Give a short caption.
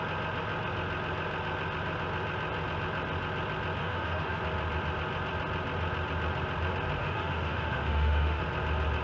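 Audi A4 3.0L V6 engine idling steadily on its first run after a timing belt and cylinder head repair, having not run for about nine months.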